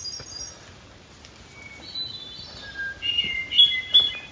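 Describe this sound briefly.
Songbirds singing in the forest canopy.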